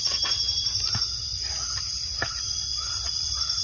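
Steady night chorus of forest insects, crickets among them, keeping up a continuous high trill. A few sharp clicks cut through it, the loudest about halfway.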